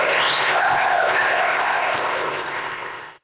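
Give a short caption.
Audience applauding.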